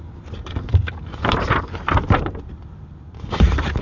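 Pages of a paper comic book being turned and handled, rustling in bursts about one and a half seconds in and again near the end, over a low steady rumble.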